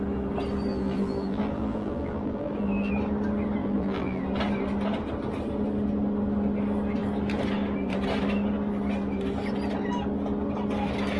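Ponsse Elephant forwarder's diesel engine running steadily with a constant hum while its crane loads logs, with a few knocks partway through.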